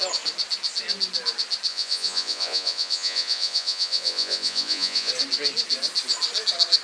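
Poison dart frog calling: a rapid, even trill of short, high-pitched pulses, about eight a second, growing louder toward the end.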